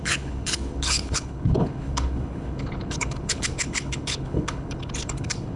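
Side cap being taken off a pneumatic control valve with an Allen key: a run of small, sharp clicks and scratches from the key, screws and valve body, coming thicker in the second half. A single dull thump a little under two seconds in is the loudest sound.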